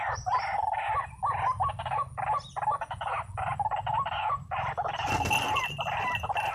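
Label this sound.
waterhen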